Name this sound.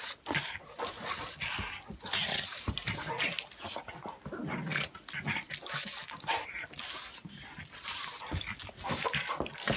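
dogs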